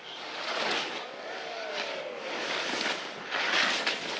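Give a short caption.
Snowboard edges carving on firm snow in parallel slalom turns, a separate hissing scrape with each turn at irregular intervals, with voices in the background.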